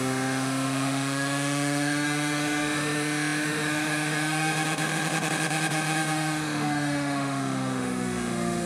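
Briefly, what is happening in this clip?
Portable fire pump's engine revving up to full speed and running hard as it drives water through the hoses.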